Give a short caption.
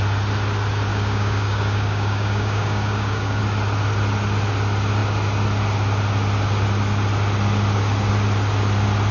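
CAT D6R XL bulldozer's diesel engine running steadily under load as the dozer pushes dirt, a continuous low drone that grows gradually louder as the machine comes closer.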